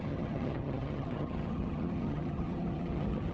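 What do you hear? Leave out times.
Subaru WRX STI's turbocharged 2.5-litre flat-four engine under hard track driving, heard from inside the cabin, its note climbing and dropping repeatedly as the car accelerates and slows. Road and wind rush run steadily underneath.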